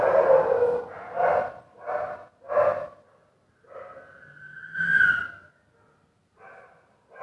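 Phone recording of repeated short, pitched crying calls, about one every second, with a longer drawn-out wail about four and a half seconds in, which the uploader presents as a girl's ghostly screaming heard every night.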